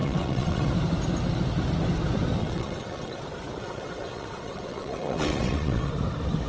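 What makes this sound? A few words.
train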